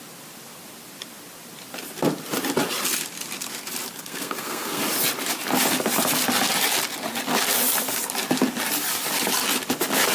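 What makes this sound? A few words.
tissue paper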